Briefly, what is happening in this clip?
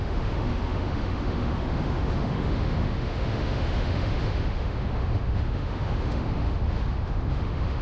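Wind rushing over the microphone of a moving car's onboard GoPro camera, a steady low rumble of wind and road noise with no engine tone standing out.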